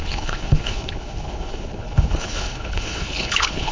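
Water sloshing against the side of a plastic kayak as a smallmouth bass is released by hand, with two dull knocks on the hull and a short splash near the end as the fish goes.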